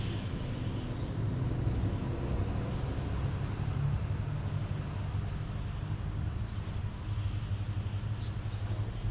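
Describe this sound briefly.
Outdoor street ambience: a steady low rumble of distant traffic.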